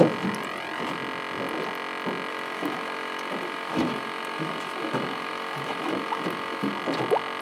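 A steady electric hum, with a sharp knock just after the start and soft irregular handling noises as a small mangrove snapper is swung aboard on the line and held in the hand.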